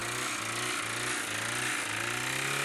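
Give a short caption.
A vehicle engine running loudly.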